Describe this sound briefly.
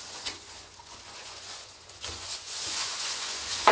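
A knife cutting and scraping along the shoulder-blade bone of a pork shoulder.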